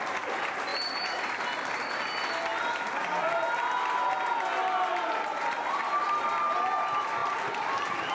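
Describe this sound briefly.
Audience applauding steadily and loudly, with voices calling out among the clapping.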